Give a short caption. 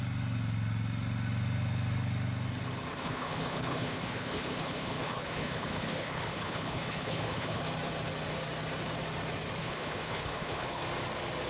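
The small engine of a front-mounted RAMMY ATV mower running steadily along with the ATV while mowing long grass and weeds. The engine note shifts abruptly a few times.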